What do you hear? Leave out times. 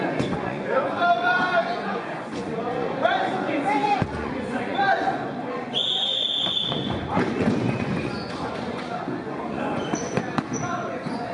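Many voices chattering and shouting in a large gym hall.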